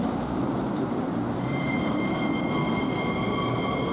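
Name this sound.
tram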